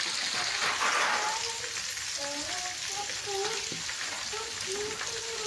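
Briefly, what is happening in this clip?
Chicken pieces deep-frying in a wok of hot oil: steady sizzling and crackling.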